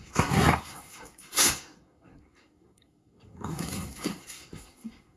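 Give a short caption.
Two dogs play-wrestling.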